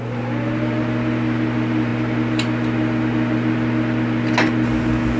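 A steady low mechanical hum of several held tones, slowly growing louder, with a faint click in the middle and another about two-thirds of the way through.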